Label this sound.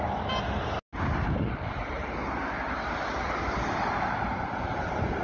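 truck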